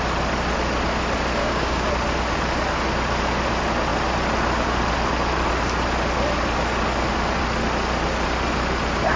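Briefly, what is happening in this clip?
Road vehicles idling while held at a closed level crossing: a steady low engine hum under even traffic noise.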